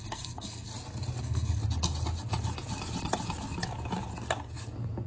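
Wire whisk beating thick gram-flour batter in a steel bowl: wet stirring with scattered light clicks of the wires against the bowl. A low steady hum runs underneath.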